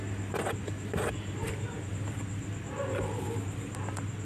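A quiet room with a low steady hum, broken by a sharp click at the start and two brief rustles about half a second and a second in.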